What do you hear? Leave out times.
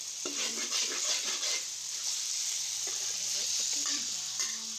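Chicken pieces sizzling in oil and curry sauce in a stainless steel wok while a metal spatula stirs and scrapes them, with irregular scraping and clinking strokes over a steady sizzle.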